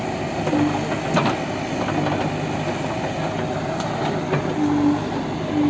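Heavy machinery working: an engine running steadily under a continuous clatter, with a few short squeals and sharp metallic knocks.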